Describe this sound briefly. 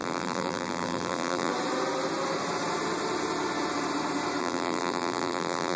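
1999 Pontiac Trans Am's LS1 V8 running on a chassis dyno, naturally aspirated for a baseline run before a supercharger is fitted.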